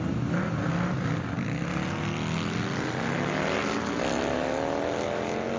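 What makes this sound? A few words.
motorcycle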